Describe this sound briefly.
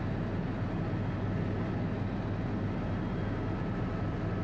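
Small aircraft's engine droning steadily, heard from inside the cabin: a loud constant low hum with a few thin steady tones above it.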